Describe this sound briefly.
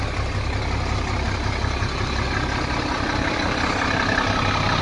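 Karosa LC 936 E coach's diesel engine idling steadily, a deep even drone that swells a little louder now and then.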